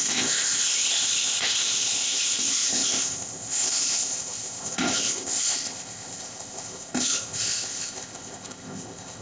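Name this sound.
spatula and pan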